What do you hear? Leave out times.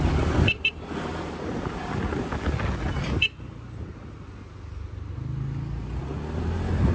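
Kymco KRV 200 scooter's engine revving up and down again and again while riding in traffic, with road and wind noise.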